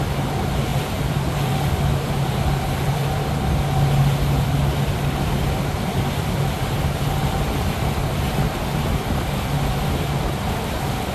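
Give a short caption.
Regal powerboat's engine running steadily under way: a low, even drone with a fainter higher whine, over the rush of wind and water.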